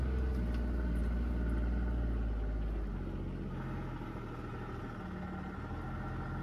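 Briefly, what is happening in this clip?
Motor vehicle engine running steadily.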